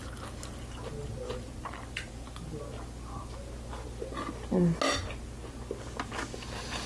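Wooden spoon on a ceramic plate: small scattered clicks as the last bite is scooped, then one sharp clack about five seconds in as the spoon is set down on the plate.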